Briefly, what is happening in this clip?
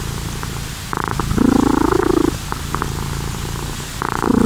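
Domestic cat purring close up.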